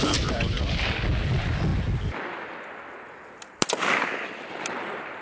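Two shots from a 7.62 mm M110A1 semi-automatic rifle. The first, at the start, is followed by a long, heavy rolling rumble that cuts off abruptly about halfway through. The second, a sharp crack near three and a half seconds in, trails off in a shorter echo.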